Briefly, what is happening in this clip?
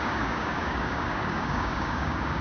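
Steady road traffic noise from a multi-lane road.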